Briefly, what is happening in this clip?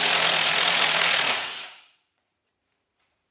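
Metal clinks and clatter of tools on parts.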